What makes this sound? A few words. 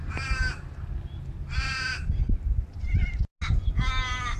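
bird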